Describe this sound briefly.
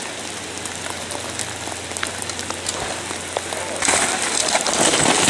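A downhill mountain bike comes past close by, its knobby tyres crunching and skidding on dirt and rock and the bike rattling.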